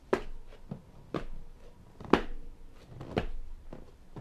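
Slow footsteps, one sharp step about every second, uneven in spacing and loudness.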